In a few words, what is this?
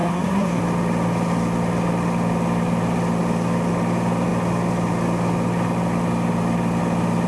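aircraft engine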